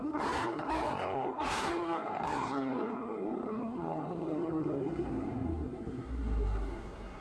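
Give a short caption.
Ford Mustang engine running at low revs as the car rolls past.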